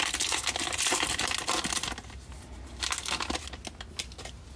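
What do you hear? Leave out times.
Foil wrapper of a 1996 Upper Deck trading card pack being torn open and crinkled by hands in nitrile gloves.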